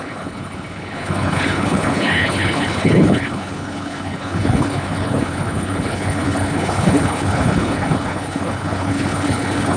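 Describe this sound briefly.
Steady mechanical drone of a parked jet airliner and its ground equipment, with a constant high whine over a low hum.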